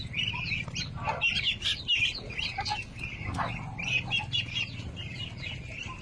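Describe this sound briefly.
A cageful of young white Muscovy ducklings peeping continuously, many short high calls overlapping, over a faint low steady hum.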